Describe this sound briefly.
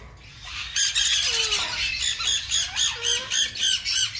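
Baby parrots making food-begging calls during hand-feeding: a continuous, rapid, raspy squawking with short gliding chirps mixed in. It drops out briefly a few times.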